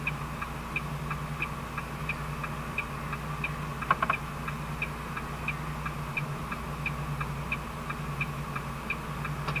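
A truck cab's indicator flasher clicking steadily, about one and a half clicks a second, over the low steady hum of the idling engine. A brief clatter sounds about four seconds in.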